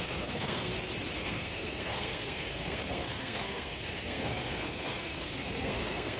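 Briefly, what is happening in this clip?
High-speed rotary sticker labelling machine running: a steady, loud mechanical noise with a strong hiss over it.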